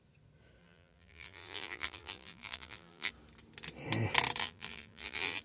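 Clattering clicks, knocks and scrapes of a camera stand being handled and adjusted, starting about half a second in.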